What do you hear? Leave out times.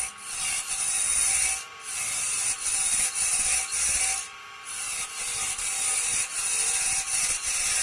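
A wood lathe spins a segmented Kruing and Sungkai bowl blank while a hand-held turning tool cuts its face. The cut makes a harsh scraping hiss that comes and goes in passes with short breaks, over the faint hum of the lathe.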